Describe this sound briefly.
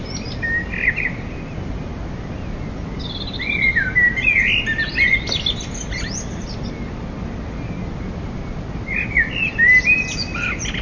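A songbird singing.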